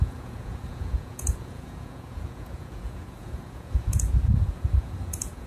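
A computer mouse button clicking four times, spaced a second or more apart, with a few low muffled bumps in between.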